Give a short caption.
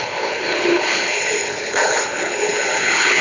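A segmented pen blank of stabilized wood with aluminum layers pressed against a sanding disc spinning on a wood lathe, squaring up its glued end.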